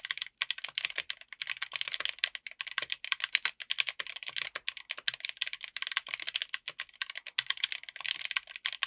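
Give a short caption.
Fast, continuous typing on a mechanical keyboard with Akko CS Crystal linear switches under polycarbonate OSA-profile keycaps on a PC plate: a dense, unbroken patter of key clacks.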